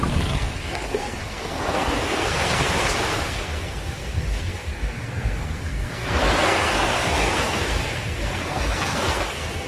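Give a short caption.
Sea surf.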